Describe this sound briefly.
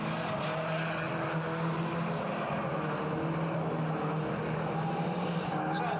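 A pack of banger-racing cars running hard around the track, their engines rising and falling in pitch as they accelerate and lift. A few sharp knocks are heard, typical of cars making contact.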